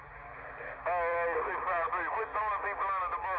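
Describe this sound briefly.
Cobra 148 GTL CB radio's speaker playing a crowded channel: several overlapping, hard-to-make-out distant voices over hiss.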